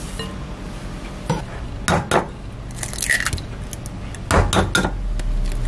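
Eggs knocked against and cracked into a small glass mug: sharp clinks of shell on glass, a pair and then a quick run of three, with egg white dribbling into the mug.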